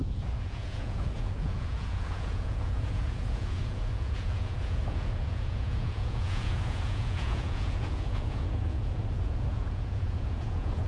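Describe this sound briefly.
A car driving along a rough country lane: wind buffeting the microphone over steady tyre and road noise, a continuous low rumble with a few brief hissing swells.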